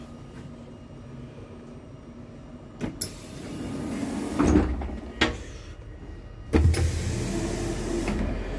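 Automatic sliding doors inside an intercity passenger coach working: clicks, a rising motor whir and thumps as the leaves move, then a sudden loud clunk about six and a half seconds in with a rush of hiss-like air noise, settling into a steady low hum.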